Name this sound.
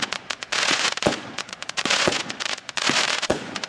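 fireworks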